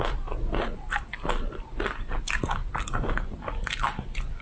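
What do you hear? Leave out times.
Close-miked chewing of a mouthful of passion fruit pulp and black sesame seeds: a dense, continuous run of crisp crunches and clicks as the seeds are bitten.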